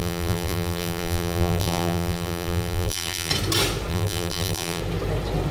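Kitchen dishes and utensils clinking: a handful of short, sharp knocks, the loudest a quick cluster about three seconds in, with more scattered through the rest.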